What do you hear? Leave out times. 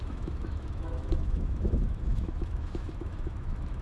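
Riding noise from a bicycle: a steady low rumble of wind on the microphone and road noise.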